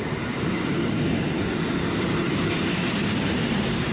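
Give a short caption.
A train running through the station.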